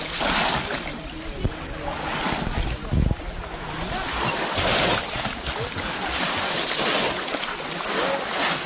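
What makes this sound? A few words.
water splashing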